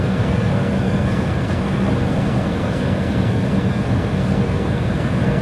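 Cabin noise of an Embraer 170 taxiing, heard from inside over the wing: its GE CF34-8E turbofans running at low taxi power as a steady drone with a low hum.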